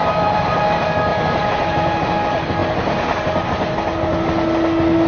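A passenger train's coaches passing at speed close by: a steady noise of wheels running on the rails.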